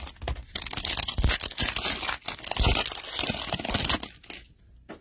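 Foil wrapper of a Panini Playoff football card pack being torn open and crinkled by hand: a dense crackling rustle that stops about four and a half seconds in.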